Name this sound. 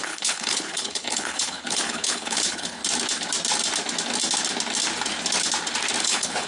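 pachinko machine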